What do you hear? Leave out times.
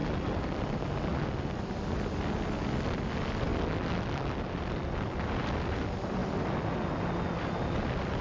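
Steady wind noise on the microphone of a DJI Phantom 2 drone's onboard camera in flight, with a faint hum from the drone's motors and propellers under it.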